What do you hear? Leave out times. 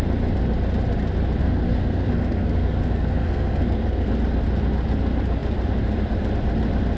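Single-engine light airplane's piston engine and propeller running steadily at low taxi power, a constant low drone heard from inside the cockpit.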